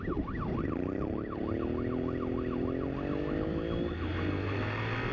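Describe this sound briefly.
Police motorcycle siren at speed, switching between a steady tone and a fast warble, over the motorcycle's engine climbing in pitch as it accelerates and steps through the gears.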